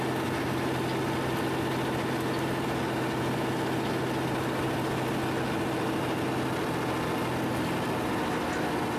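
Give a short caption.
Unimog engine running at a steady, even speed, heard from inside the cab while driving slowly.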